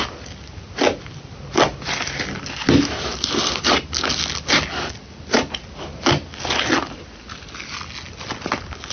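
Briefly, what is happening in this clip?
Fluffy slime squeezed and kneaded by hand, its trapped air bubbles giving irregular crackling pops and clicks, with a few short pauses.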